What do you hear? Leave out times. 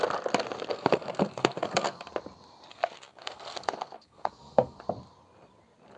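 Thin plastic plant pot being squeezed and tipped out, crackling and crinkling as the soil inside comes loose.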